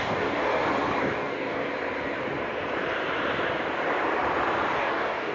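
Electric commuter train rolling across a railway bridge, a steady rumble that slowly fades as the train pulls away.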